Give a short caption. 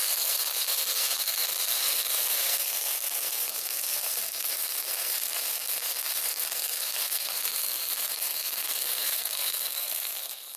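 Cialfir Huevos, small egg-shaped F1 ground fountains, spraying sparks with a steady loud hiss and crackle.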